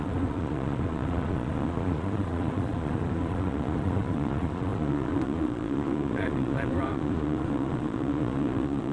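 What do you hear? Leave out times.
Steady engine drone and road noise inside a moving 1998 Honda Civic hatchback's cabin, with no change in pace.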